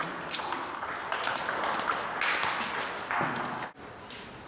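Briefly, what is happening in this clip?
Table tennis ball struck back and forth in a rally, a series of sharp ticks off the bats and the table.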